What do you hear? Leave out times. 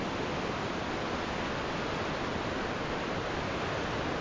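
Steady rushing noise of a sea breeze and waves breaking against the sandstone cliffs below, an even roar with no separate swells.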